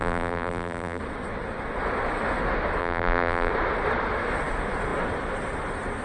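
Cumbre Vieja volcano in strombolian eruption, its lava fountain jetting: a steady rushing noise that swells and eases, with one short crack about three seconds in.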